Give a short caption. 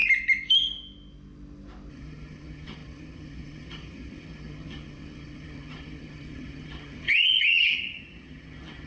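Caged orange-headed thrush singing.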